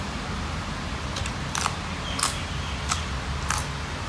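Crisp chewing of raw greens: about six sharp crunches, roughly one every half second, starting about one and a half seconds in, over a low steady hum.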